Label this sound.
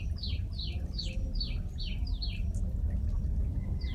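bird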